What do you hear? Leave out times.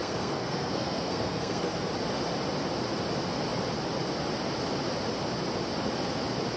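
Steady rush of flowing stream water, an even, unbroken noise.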